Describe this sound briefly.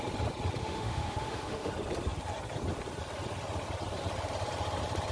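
Motorcycle engine running as the bike rides along the road, a steady low rumble.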